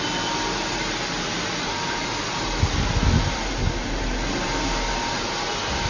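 Hand-held hair dryer blowing steadily, a continuous rush of air, with a few low bumps about two and a half to three and a half seconds in.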